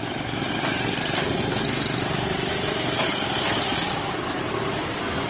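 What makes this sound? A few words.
motor scooter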